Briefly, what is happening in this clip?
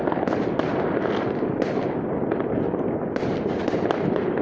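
New Year fireworks and firecrackers going off all over a town, many at once: an unbroken, dense barrage of overlapping bangs and crackles with no pause.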